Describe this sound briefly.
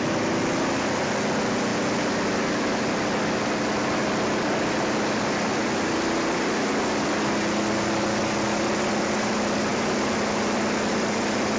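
Cummins VTA-28 V12 diesel engine of a 600 kW standby generator set, running steadily at constant governed speed.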